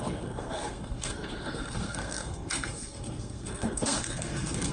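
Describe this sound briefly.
Protective release paper being peeled back off an adhesive diamond painting canvas and handled.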